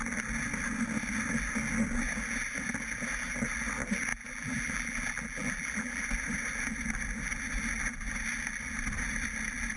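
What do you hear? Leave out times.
Snowboard base sliding over packed snow, picked up through a board-mounted action camera.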